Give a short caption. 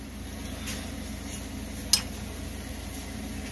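Scattered light metallic clicks and taps as carriage bolts are fitted by hand through the square holes of a steel mower discharge shield, over a steady low hum.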